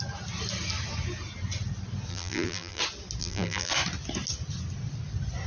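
Fingers mashing and mixing boiled potato with salt and chilli on a plate, faint soft squishes with scattered light clicks against the plate and a steel bowl, busiest in the middle.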